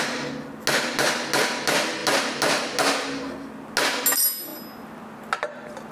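A mallet knocking a wooden muntin bar down into an intersecting half-lap miter joint, driving the crossing pieces together into a tight fit: a run of about nine sharp knocks, about three a second at their fastest. A brief high ringing follows the last loud knock.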